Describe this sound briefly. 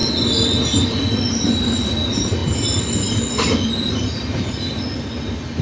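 LHB coaches of a Humsafar Express rolling past, with a low rumble and wheels squealing in high, wavering tones.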